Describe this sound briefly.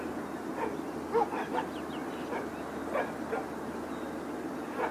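Dog barking and yipping in short, irregular bursts, often two or three in quick succession, over steady background noise.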